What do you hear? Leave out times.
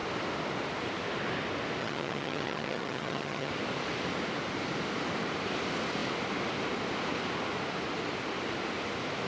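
Steady ocean surf washing continuously against the shore, with no breaks or single splashes standing out.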